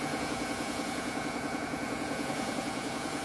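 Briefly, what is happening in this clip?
Air compressor running steadily to feed a paint spray gun, with the hiss of the spray over it, as a motorcycle fuel tank is sprayed.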